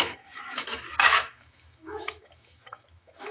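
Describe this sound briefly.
Metal ladle scraping and knocking against an aluminium cooking pot as the food in it is stirred, in short bursts with pauses.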